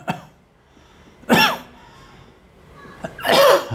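A man coughing twice, about two seconds apart, each cough short and sharp.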